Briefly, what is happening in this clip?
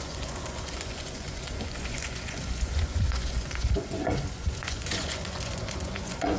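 Beef patties sizzling loudly in hot oil in a frying pan.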